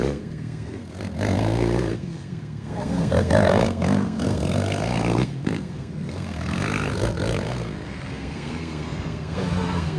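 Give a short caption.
Racing ATV engines revving hard one after another as quads climb a steep dirt hill, each swelling and fading as it passes, with the pitch rising and falling through the throttle changes.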